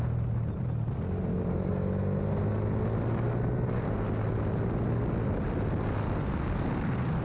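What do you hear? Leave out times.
Yamaha R15 V4's single-cylinder engine running through an aftermarket full-system exhaust as the bike is ridden, a steady note whose pitch rises and falls a little with the throttle.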